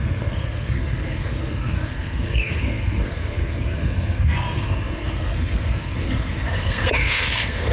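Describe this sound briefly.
Insects chirping in a steady, even pulse.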